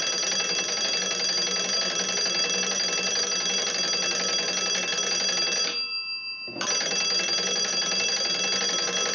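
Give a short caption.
Stromberg-Carlson wooden wall crank telephone's twin gongs ringing, driven by its hand-cranked magneto.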